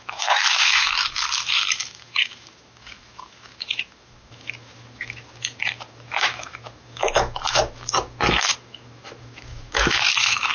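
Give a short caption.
Homemade borax slime made from peel-off face mask being kneaded, squeezed and stretched by hand: irregular sticky clicks, crackles and squishes.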